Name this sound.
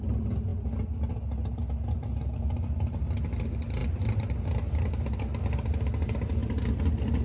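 car engine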